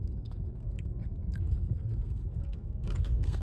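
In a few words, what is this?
paper bag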